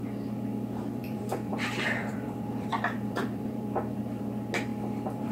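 Scattered light clicks and taps of a plastic spice jar and its lid being handled and opened on a table, about eight in all, over a steady low hum.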